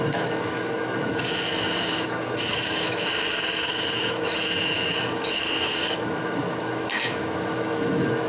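Five strokes of a flat hand sharpening tool rubbed along the edge of a woodturning gouge: a gritty scraping, one stroke after another, about a second each.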